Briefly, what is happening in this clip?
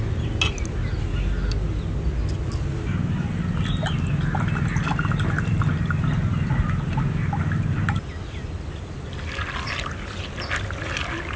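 A hand stirring and scooping through soaked chana dal in a clay pot.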